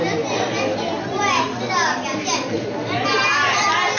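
Children's voices and indistinct chatter in a large hall, with no clear words.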